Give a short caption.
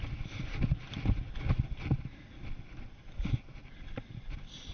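Footsteps of someone walking fast over the rocks of a narrow ridge.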